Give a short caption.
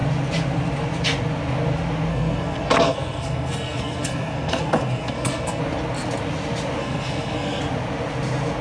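Scattered clicks and light knocks of tweezers and hands on an opened laptop's plastic case and parts.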